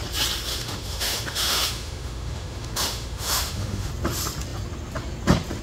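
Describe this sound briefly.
Dry maple leaves and a paper lawn bag rustling in a series of short bursts as leaves are dumped and pushed into the bag.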